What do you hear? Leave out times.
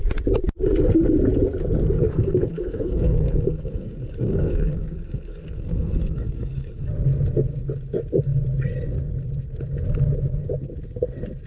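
Muffled water gurgling and bubbling as picked up by an underwater camera.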